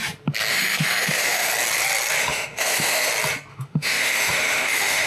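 Tiny 1:64-scale Hot Wheels RC Porsche 911 GT3's electric motor and gears whirring as it is driven back and forth. The whir cuts out briefly a few times.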